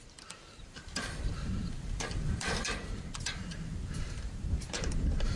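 Wire cutters snipping and working steel woven fence mesh: several sharp clicks and snaps, over a low rumble that stops abruptly near the end.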